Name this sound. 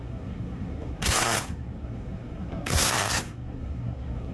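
MIG welder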